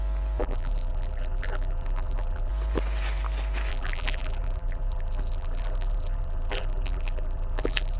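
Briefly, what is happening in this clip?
Steady low electrical hum, with scattered short wet clicks and smacks of a mouth chewing soft cake taken off a fork.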